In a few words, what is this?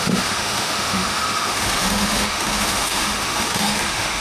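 toy blender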